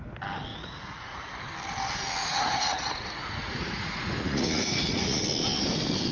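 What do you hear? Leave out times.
Pilatus PC-6 Turbo Porter's PT6A turboprop engine starting.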